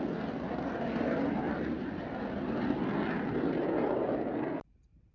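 Mitsubishi F-2 fighter's F110 turbofan in afterburner, a loud steady jet roar as it climbs out after takeoff. The roar cuts off abruptly a little after four and a half seconds in.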